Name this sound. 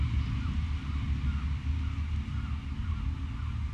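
level crossing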